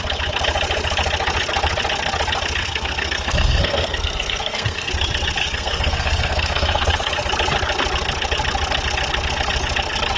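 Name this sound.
engine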